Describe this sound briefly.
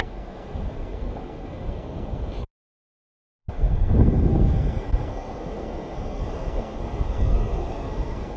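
A shallow river running fast over gravel, with wind buffeting the microphone in low, gusty rumbles.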